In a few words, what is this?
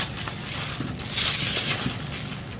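bubble wrap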